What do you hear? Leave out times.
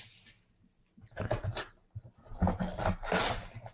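Cardboard trading-card mega box being handled and torn open, with rubbing, tapping and tearing in irregular bursts.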